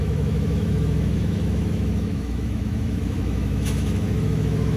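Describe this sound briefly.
Jeep-bodied rock-crawler buggy's engine running under constantly changing throttle as it crawls up a steep sandstone ledge, its pitch rising and falling with each blip of the throttle.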